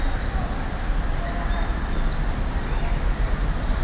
Soundscapes > Nature
Dendrophone is a site-specific sound installation by Peter Batchelor located in Alice Holt Forest, Surrey, UK, that transforms local environmental data into immersive sound textures. These recordings are made directly from the installation’s multichannel output and capture both its generative soundscape and the ambient natural environment. The sounds respond in real-time to three key ecological variables: • Humidity – represented sonically by dry, crackling textures or damp, flowing ones depending on forest moisture levels. • Sunlight energy – conveyed through shifting hissing sounds, juddery when photosynthetic activity is high, smoother when it's low. • Carbon dioxide levels – expressed through breathing-like sounds: long and steady when uptake is high, shorter and erratic when it's reduced. The installation runs on a DIY multichannel system based on Raspberry Pi Zero microcomputers and low-energy amplifiers.